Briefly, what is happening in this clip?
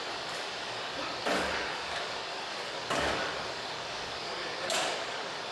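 Heavy steel security doors banging shut.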